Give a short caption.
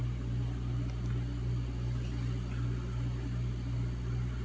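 A steady low hum.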